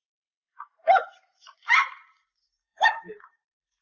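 Three loud, short, dog-like barks, about a second apart.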